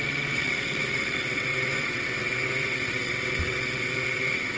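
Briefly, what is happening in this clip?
Vintage snowmobile's two-stroke engine running steadily while the sled travels over bare pavement.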